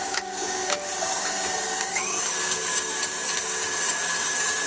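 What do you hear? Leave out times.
KitchenAid Artisan stand mixer running with its wire whisk beating mascarpone and cream in a steel bowl.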